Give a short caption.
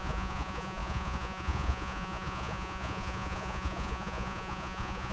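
Running noise of a Honolulu Skyline metro car in motion, heard inside the car: a steady low rumble of steel wheels on rail with a faint, wavering high whine running through it.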